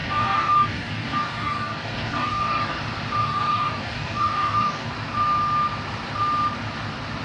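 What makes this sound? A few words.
reversing alarm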